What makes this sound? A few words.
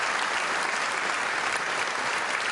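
audience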